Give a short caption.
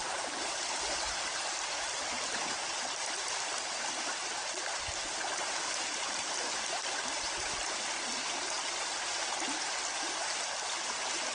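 A creek running: a steady, even rush of flowing water.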